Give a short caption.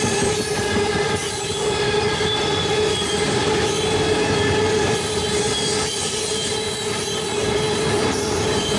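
Freight train tank cars rolling past on a curve, their wheels squealing steadily against the rails over a continuous rumble and occasional clatter of the wheels.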